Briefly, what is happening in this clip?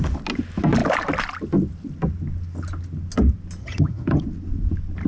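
Irregular knocks, bumps and rustling from moving about and handling gear aboard a plastic Hobie Compass fishing kayak.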